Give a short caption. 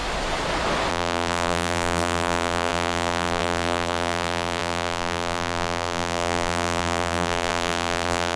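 Ocean surf lapping onto a sandy beach.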